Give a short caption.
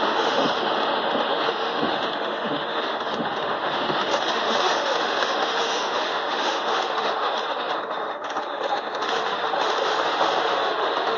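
Heavy rain pelting a car's roof and windscreen, heard from inside the car: a loud, steady, dense patter of drops.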